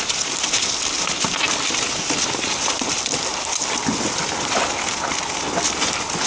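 Hoofbeats of a Curly pony mare pulling a cart on a leaf-strewn dirt trail, with irregular clicks and rattles from the harness and the bumping cart. One sharp knock stands out a little under four seconds in.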